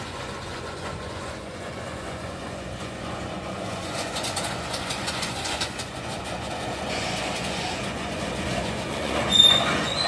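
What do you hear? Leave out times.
Freight hopper cars rolling slowly by on steel wheels: a rumble of wheels and rail that builds, with scattered clicks over the rail joints.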